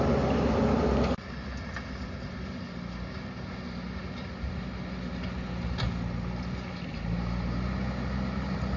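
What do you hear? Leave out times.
JCB backhoe loader's diesel engine running steadily under load as the front bucket pushes soil, its pitch shifting a little as the load changes.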